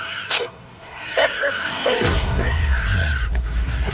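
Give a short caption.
Infant crying in repeated high wails that rise and fall.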